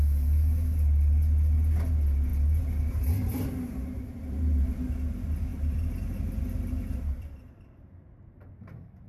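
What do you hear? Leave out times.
The Chevrolet 350 small-block V8 of a 1966 Ford F100 rat rod, running with a deep exhaust rumble that grows louder as the truck drives up and pulls alongside.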